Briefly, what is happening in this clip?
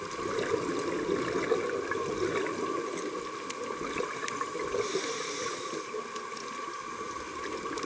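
Underwater sound through a dive camera's housing.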